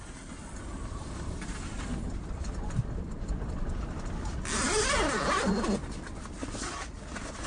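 Wind rumbling against the canvas of a raised Alu-Cab pop-top roof tent, with fabric rustling and a louder rasping burst about five seconds in as the tent's side window flap is opened.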